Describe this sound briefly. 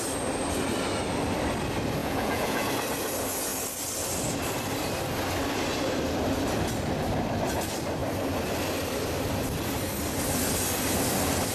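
Horn of a CSX GE ES44AH freight locomotive sounding two long chord blasts.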